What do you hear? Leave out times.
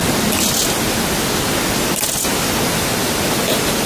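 Mechanisms of a 7mm scale model GWR semaphore stop signal and ground signal being worked on and off.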